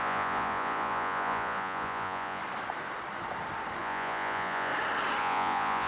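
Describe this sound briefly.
Road traffic: cars passing one after another, a steady hum of tyres and engines that swells as each goes by, with a faint steady high tone underneath.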